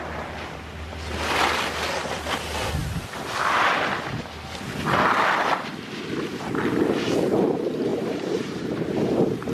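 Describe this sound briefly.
Wind buffeting the microphone of a downhill skier, with skis scraping and hissing over packed snow.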